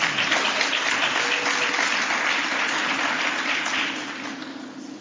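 Congregation applauding, dying away after about four seconds.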